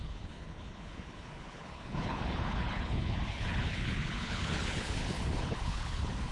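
Street traffic: a vehicle passes close by, its noise rising sharply about two seconds in and staying loud to the end, over a low city background.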